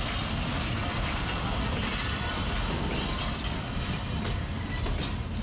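Pakistan Railways passenger coaches rolling past as the train pulls out of the station, a steady rumble with sharp, uneven clacks of the wheels over the rail joints.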